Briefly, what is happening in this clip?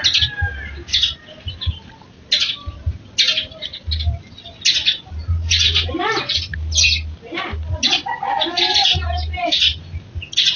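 Close mouth sounds of someone eating rambutan: a run of sharp lip smacks, sucking and clicks as the flesh is worked off the seed.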